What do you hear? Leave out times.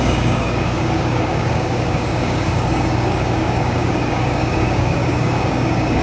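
Steady low hum with a faint hiss.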